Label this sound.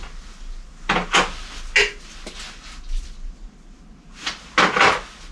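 hand tools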